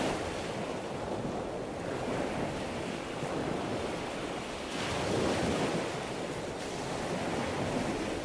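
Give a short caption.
Sea waves washing and breaking.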